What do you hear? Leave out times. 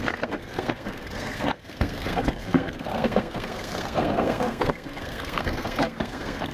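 Mountain bike riding a rough dirt trail: steady tyre noise with constant rattling and frequent knocks from the bike over roots and rocks.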